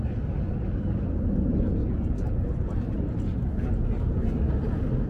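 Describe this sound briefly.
Steady low rumble of outdoor urban ambience, with a few faint ticks.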